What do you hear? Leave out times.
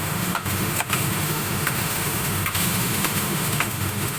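Sliced patola (sponge gourd) sizzling as it fries in oil with garlic in a frying pan, stirred with a utensil that clicks against the pan now and then.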